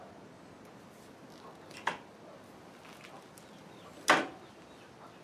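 Two sharp metallic clicks about two seconds apart, the second louder: wire strippers snipping a fixture wire, then the tool clacking down on the workbench.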